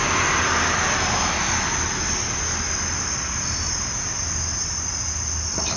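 Crickets chirping as a steady, unbroken high trill, over a low rumble.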